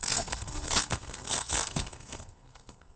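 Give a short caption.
Foil wrapper of a 2010 Crown Royale football card pack being torn open and crinkled.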